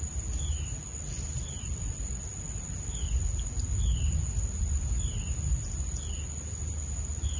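Steady high-pitched drone of insects in a swamp, with a bird repeating a short falling chirp about once a second.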